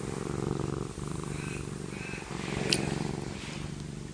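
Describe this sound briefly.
Domestic cat purring steadily while being stroked.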